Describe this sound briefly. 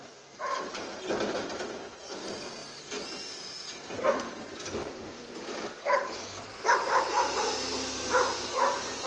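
Automated side-loader garbage truck working a cart.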